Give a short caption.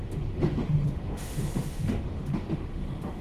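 Cabin running noise of a Kamikōchi Line electric train under way: a steady low rumble of wheels on rail with many rail-joint clicks.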